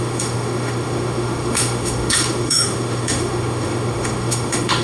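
Spoon and chopsticks clinking against a bowl of seafood stew: a few light, separate clinks, the loudest about two and a half seconds in, over a faint steady hum.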